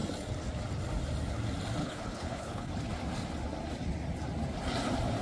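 Rigid inflatable motorboat running at high speed: a steady engine drone mixed with the rush of its wake, with wind rumbling on the microphone. The hiss of water grows louder about four and a half seconds in.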